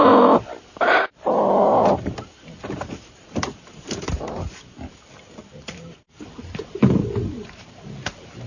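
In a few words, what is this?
chicken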